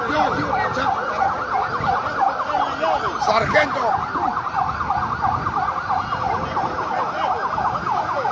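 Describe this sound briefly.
Emergency vehicle sirens sounding together.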